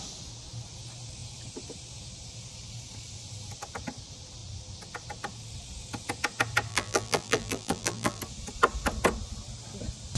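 A hammer drives a nail through a bottle cap into a wooden fence board. A few separate taps about four seconds in become a quick run of about four taps a second, which stops shortly before the end.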